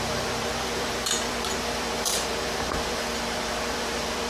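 A few light clicks and taps, about four within a second and a half near the middle, as a new piston is pushed by hand down into a 68RFE transmission input drum, its lip being eased into the bore. A steady background hum runs underneath.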